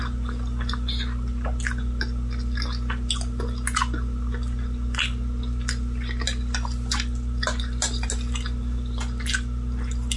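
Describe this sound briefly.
Close-miked chewing of a person eating creamy grits, scrambled eggs and sausage.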